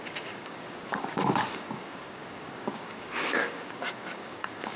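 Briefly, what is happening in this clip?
Bengal kitten pouncing after a string toy on a wooden floor.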